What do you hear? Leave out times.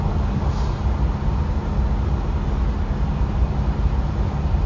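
Steady road and wind noise inside a moving car with the windows open: a loud, even low rumble of wind buffeting and tyres, with a faint steady hum running through it.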